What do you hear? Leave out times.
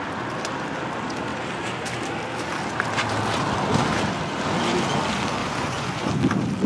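Steady hiss of rain falling on an umbrella.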